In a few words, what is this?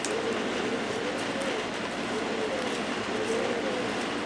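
dove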